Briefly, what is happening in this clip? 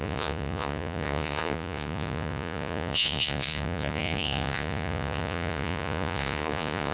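Cardboard box being opened and handled: scattered scrapes, rustles and knocks of cardboard flaps, over a low steady hum.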